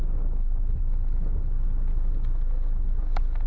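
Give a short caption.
The diesel engine of a small road-works loader running close by as a motorcycle rides slowly past it on gravel, mixed with the bike's own engine and wind on the microphone.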